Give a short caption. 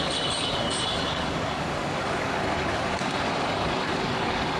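Steady outdoor background noise with the hum of road traffic.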